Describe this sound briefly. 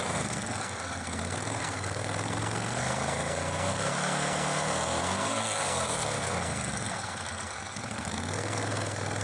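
2013 Moto Guzzi Griso's transverse V-twin running through its stock exhaust, idling with a lumpy beat and revved up and back down several times.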